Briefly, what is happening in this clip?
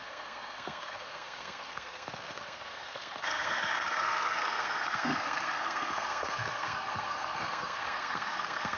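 Battery-powered electric olive harvester running in an olive tree, its motor going steadily while the beating head clatters through the branches, with a constant patter of small clicks.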